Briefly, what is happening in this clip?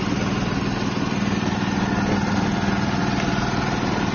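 Small single-cylinder gasoline engine running steadily at constant speed, driving the hookah air compressor that supplies the divers' air hoses.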